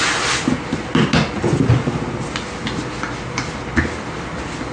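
Pastry dough being handled and rolled with a rolling pin on a floured wooden butcher-block counter: a soft rustle of hands on the floured surface, two sharp knocks on the wood about a second in, then the rolling pin rolling with light scattered knocks.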